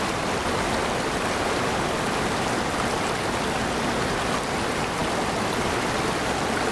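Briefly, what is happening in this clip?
Snowmelt mountain stream running over rocks.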